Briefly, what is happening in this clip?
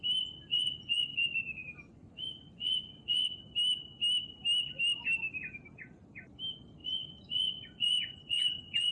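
Plaintive cuckoo (kedasih) singing.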